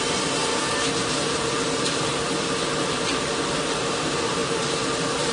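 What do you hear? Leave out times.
Champ Fond spindle shaper with a power feeder running steadily while oak flooring boards are fed through it to cut a groove: a constant machine drone with a held tone.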